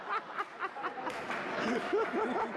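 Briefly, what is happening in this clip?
Audience laughter: many people laughing and chuckling at once.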